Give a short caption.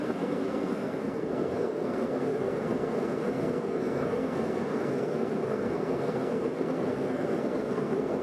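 Gas forge burner running with a steady, loud rushing noise and a low hum, heating a blade for hardening. A few faint metallic clicks sound over it.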